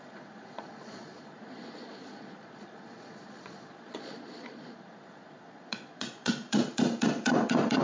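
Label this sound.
hammer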